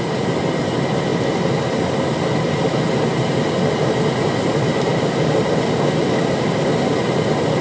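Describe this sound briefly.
Steady rush of airflow and turbofan engine noise inside a CRJ700 jet's cockpit during the landing.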